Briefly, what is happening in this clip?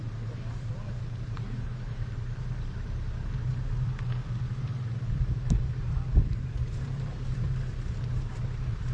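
Vehicle engine running at low, even revs as a ute manoeuvres a camper trailer, a steady low hum with a few light knocks.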